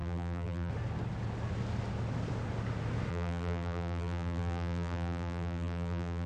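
Wind buffeting the microphone over waves washing against a rocky shore, under a steady low drone.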